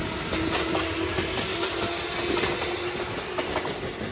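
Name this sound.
diesel train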